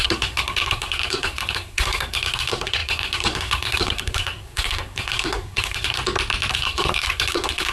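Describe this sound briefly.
Fast continuous typing on a RAMA KARA mechanical keyboard fitted with Neapolitan Ice Cream switches, lubed and filmed, and GMK keycaps: a dense stream of keystrokes broken by a few brief pauses.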